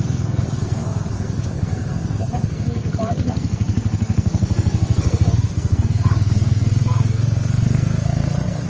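An engine running at idle with a steady low pulsing throb, growing louder in the middle, then cutting off suddenly near the end.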